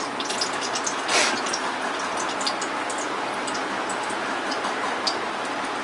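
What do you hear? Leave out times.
Cooking oil heating in an iron kadhai over a gas burner: faint scattered ticks and crackles over a steady low hiss.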